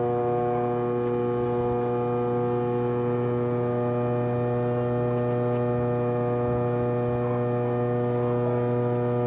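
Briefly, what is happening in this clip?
Small 12-volt brushed DC motor running with nothing on its shaft, a steady even hum drawing about a third of an amp from a 12 V battery.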